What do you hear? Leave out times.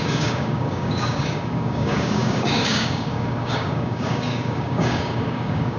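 Weight plates clanking as they are handled and loaded onto a barbell: four short separate knocks.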